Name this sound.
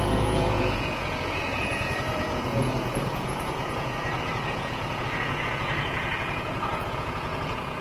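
snowmobile engine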